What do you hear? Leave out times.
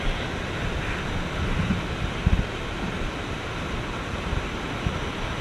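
Steady rushing of the North Fork Skokomish River's white-water rapids.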